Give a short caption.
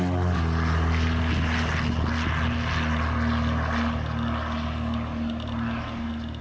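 Embraer EMB-810C Seneca II twin-engine piston airplane at takeoff power, lifting off and climbing away.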